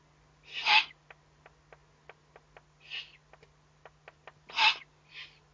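Eurasian eagle-owl at the nest giving hoarse, hissing calls: two loud breathy rasps about half a second in and near the end, with softer ones between. A run of faint clicks, about three a second, and a steady low electrical hum lie underneath.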